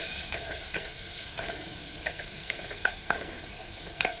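Ginger-garlic paste, onions, green chillies and curry leaves sizzling in hot oil in a pan, with a spatula clicking and scraping against the pan as it is stirred. The sizzle is loudest at the start and slowly eases off.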